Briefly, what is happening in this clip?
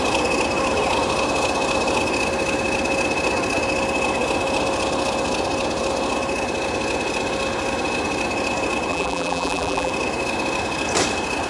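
Class 20 diesel-electric locomotive's English Electric engine idling.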